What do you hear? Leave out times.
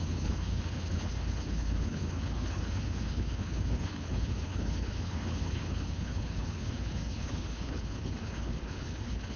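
A steady low engine drone under a steady rushing noise.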